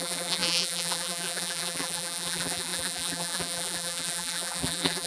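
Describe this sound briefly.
Steady hiss of running stream water.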